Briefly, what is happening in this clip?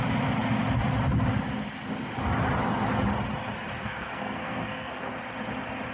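Case IH 2388 combine harvester working corn.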